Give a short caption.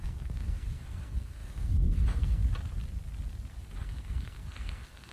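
Gusty wind buffeting the microphone: a low rumble that swells and fades several times. Scattered small clicks and rustles come from hands tying a fishing line rig.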